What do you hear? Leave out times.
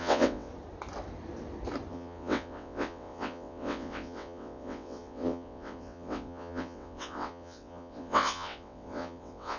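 A person chewing and biting into crunchy food: soft, irregular crunches and mouth clicks.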